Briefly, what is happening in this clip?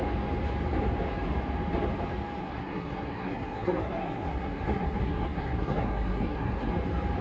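Running noise of a JR Central 211 series 5000-subseries electric multiple unit heard inside the passenger car.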